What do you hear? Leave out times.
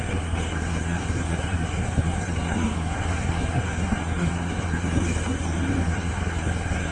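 Motorcycle running steadily while being ridden, with wind and road noise over the microphone.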